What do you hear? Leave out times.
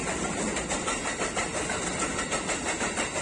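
KRL commuter electric multiple unit passing at close range, its wheels clattering over the rails in a rapid, even rhythm.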